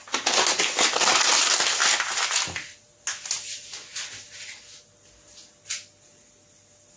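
A paper flour bag crinkling and rustling loudly for about three seconds as it is handled and put away. After it come a few light clicks and scrapes of a metal spoon stirring in the mixing bowl.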